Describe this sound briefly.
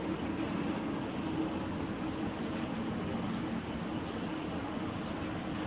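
Steady outdoor background noise with a constant low hum running under it and a few faint high ticks.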